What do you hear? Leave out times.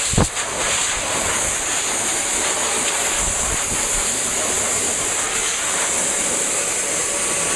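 Dog blow dryer blowing a steady, strong hiss of air with a faint steady motor whine underneath.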